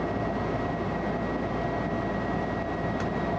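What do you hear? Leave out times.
Airbus A330-200 airliner heard from inside the cabin during the climb after takeoff: the jet engines run at a steady drone, with two steady whines over an even rumble.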